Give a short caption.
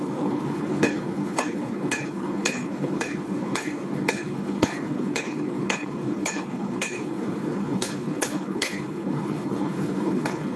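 Hand hammer striking a red-hot bar of 1095 carbon steel on an anvil, forging a knife blade.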